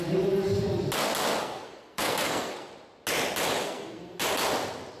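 Metro Arms American Classic 1911 pistol firing a string of loud shots, roughly one a second, each shot sharp with a ringing tail.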